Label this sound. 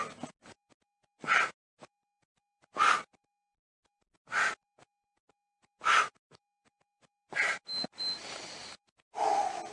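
breathing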